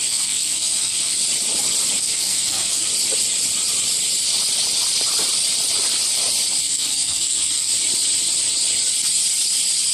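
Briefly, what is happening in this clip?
A steady chorus of cicadas, with handling noises over it.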